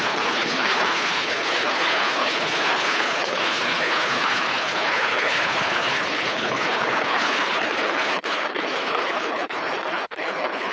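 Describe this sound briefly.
Airbus A350-900's Rolls-Royce Trent XWB engines on the landing roll.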